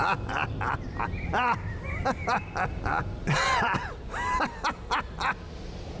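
A man laughing hard in a quick run of short 'ha-ha' pulses, which stop a little after four and a half seconds in.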